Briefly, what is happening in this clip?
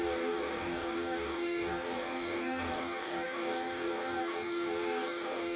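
Small Bosch electric drill motor running at a steady speed with an even whine, turning over a model Tangye steam engine by its crankshaft. There are no knocks: the engine turns smoothly with no tight spots.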